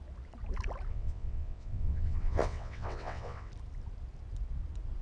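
Water splashing around a fishing kayak: one short splash about half a second in and a longer, rougher one a little before the middle, over a steady low rumble.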